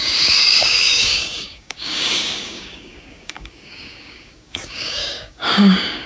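A person breathing softly: about four long, airy breaths, with a faint click just after the start and a brief voiced catch in the last breath.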